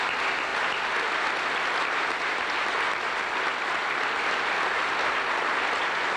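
Seated audience applauding steadily.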